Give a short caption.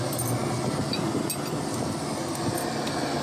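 Scattered light metallic clinks and knocks as a steel casting jig and a stack of lead-acid battery plates are handled and set in place, over a steady background noise.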